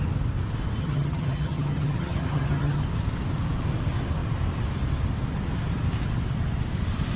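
Street traffic: a steady low rumble of motorbikes and cars passing along the road.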